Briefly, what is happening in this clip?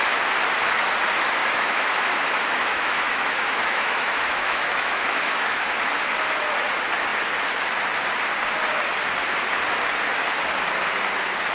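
Large concert audience applauding.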